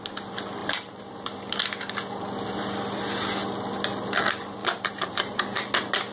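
Crinkling clicks of a dry-yeast foil packet being handled and shaken out over a bucket of wort, pitching the yeast: scattered sharp crackles, coming thick and fast in the last two seconds.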